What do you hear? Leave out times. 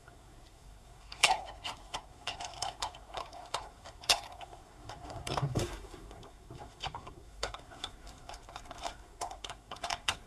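Irregular clicks, taps and knocks of hands and a screwdriver on the hard plastic of a toy's battery compartment, as a screw is driven in and the plastic battery cover is pressed into place.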